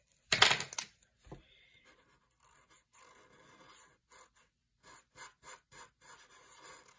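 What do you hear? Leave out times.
Felt-tip permanent marker scratching on paper in stretches of quick back-and-forth strokes as an area is coloured in, with small ticks of the tip.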